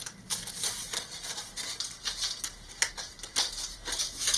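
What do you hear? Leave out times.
Hobby knife blade cutting and scraping through thin vacuum-formed plastic wrap, with the plastic sheet crackling as it is handled.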